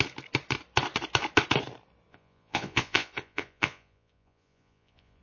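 Rapid run of sharp taps and knocks of a container and utensil against a metal cooking pot as meat and seasoning are tipped into the beans. It breaks off about one and a half seconds in, and a shorter run of knocks follows about a second later.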